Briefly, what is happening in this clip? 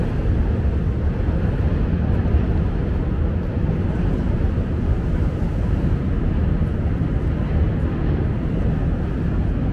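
Steady low rumble of outdoor city background noise, even throughout with no distinct events.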